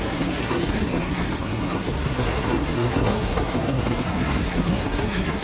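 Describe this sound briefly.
Passenger train running along the track: a steady rumble of wheels on rail with the clickety-clack of wheels over the rail joints.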